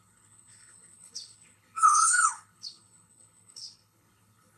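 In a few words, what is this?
bird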